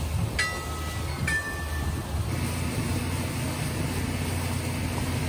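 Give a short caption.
Twin outboard motors running under way, a steady low drone with wind and water noise.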